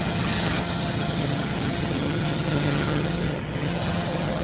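Steady rumble of a car's engine and running noise, heard from inside the cabin.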